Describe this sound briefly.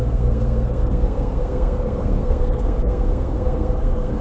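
Inside the cabin of a 2011 Opel Astra J 1.6T while driving: steady engine hum and tyre rumble on the road.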